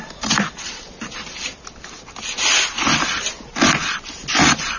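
Kitchen knife slicing through an onion onto a wooden cutting board: two crisp cuts at the start, a quieter stretch with a soft rustle, then two more cuts near the end.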